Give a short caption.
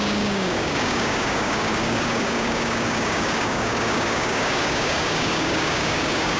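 Super Cub airplane's motor and propeller running in flight, heard through an onboard camera with loud steady wind rush over the microphone. Beneath the rush the motor's hum changes pitch several times as the throttle changes.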